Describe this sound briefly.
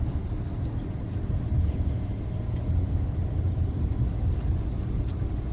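Steady low rumble of engine and road noise inside a moving vehicle driving along a highway.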